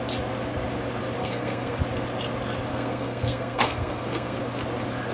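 Close-up eating sounds: a person chewing with quiet wet mouth clicks and smacks while fingers pick at rice and pork on a banana leaf, with a few soft knocks and clicks, the clearest about two seconds in and just before four seconds. A faint steady hum runs underneath.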